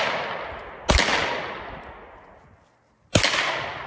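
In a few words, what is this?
pistol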